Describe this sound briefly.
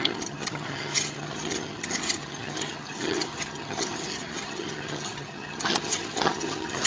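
Footsteps on dry, gravelly ground: an irregular run of crunches and clicks.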